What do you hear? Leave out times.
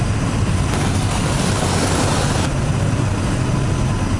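Steady low rumble of engines on a ferry's enclosed vehicle deck as vehicles drive off.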